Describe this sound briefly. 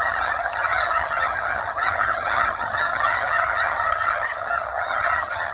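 Dense, continuous chorus of a large flock of snow geese honking and calling together.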